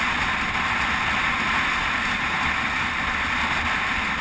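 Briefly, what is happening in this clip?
Steady rush of wind and road noise from a GoPro mounted on a road bike riding at speed.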